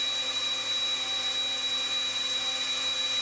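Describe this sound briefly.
Cordless drill running steadily with a small metal bit, boring through the metal weight under the felt of a wooden chess pawn held in the hand.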